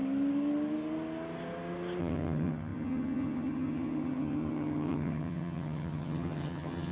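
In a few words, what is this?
car engine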